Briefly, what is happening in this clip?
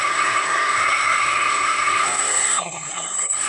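Proxxon PD 250/e mini lathe running, with a steady whine, while a boring tool cuts a pocket in a steel disc.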